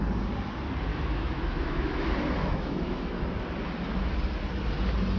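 Steady road traffic noise: a low rumble with hiss over it, growing slightly heavier near the end.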